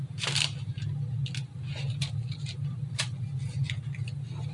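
Scattered faint clicks and rustles of hands handling small craft decorations and pressing them into a fake cake, over a steady low hum.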